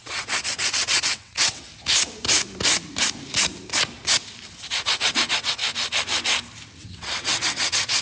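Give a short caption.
A hand nail file rasping back and forth along an acrylic nail in quick, even strokes, in runs broken by short pauses, as the stiletto shape is filed in.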